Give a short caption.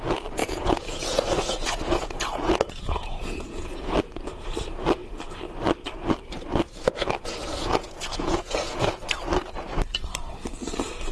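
Crushed ice crunching as it is chewed, mixed with a metal spoon scraping ice out of a stainless steel bowl: a dense, continuous run of crackles and clicks.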